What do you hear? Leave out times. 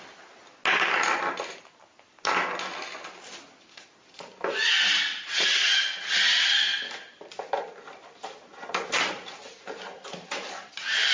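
Irregular clicks, taps and knocks of hard objects as a Goffin's cockatoo handles a wooden stick and works at a wooden and clear-acrylic puzzle box.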